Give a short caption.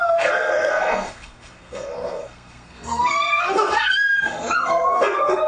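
Dogs howling: a series of long, pitched howls, many sliding down in pitch, with short pauses between them.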